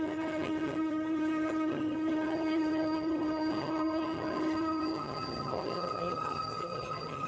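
Kurobe Gorge Railway trolley train running with a loud metallic squeal of several steady held tones over the rumble of its wheels, as it slows toward a station. The lowest squeal tone stops about five seconds in, and a higher one comes in around the middle.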